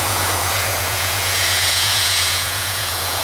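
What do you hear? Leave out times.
Airbrush spraying acrylic paint.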